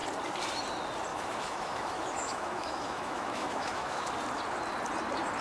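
Sparrows pecking birdseed off a wooden picnic table, a scatter of small sharp taps, with short high chirps from small birds. Steady background noise runs underneath.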